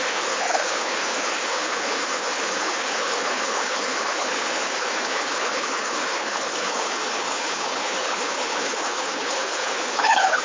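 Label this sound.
plastic sheeting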